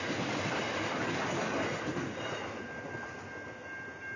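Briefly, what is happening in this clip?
Grain hopper wagons of a freight train rolling past.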